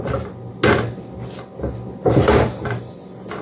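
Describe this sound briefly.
Wooden spoon turning thick cornmeal in a metal pot, scraping and knocking against the pot. There are three louder knocks.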